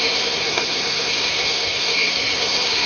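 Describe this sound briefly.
Radial arm saw motor and blade running steadily with a steady hum, dust collection drawing through the hood.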